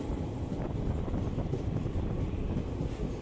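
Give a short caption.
Express passenger train running at speed, heard from on board: a steady rumble of wheels on rail, with short clicks as the wheels pass over rail joints.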